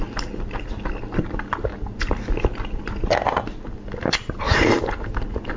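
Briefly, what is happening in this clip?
A man chewing a mouthful of braised pork belly close to the microphone: a continuous run of wet mouth clicks and chewing sounds, with several louder bursts along the way.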